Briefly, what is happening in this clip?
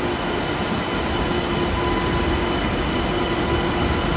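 Double-deck high-speed electric train running through an underground station.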